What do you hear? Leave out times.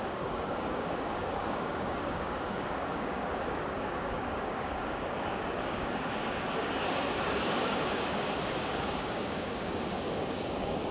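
Ocean surf washing onto the shore as a steady rush.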